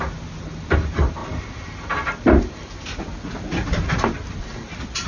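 A few irregular soft knocks and clicks, the loudest one about two and a half seconds in.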